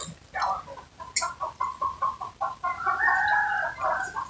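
Chickens clucking faintly in a series of short calls, with one longer drawn-out call about two and a half seconds in.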